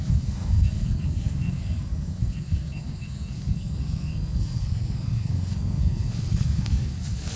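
Wind rumbling on the microphone outdoors, with faint, short high bird chirps in the first half.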